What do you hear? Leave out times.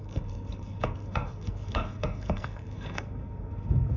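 Kitchen knife cutting through the crisp baked crust of a leek börek in a glass baking dish lined with parchment paper.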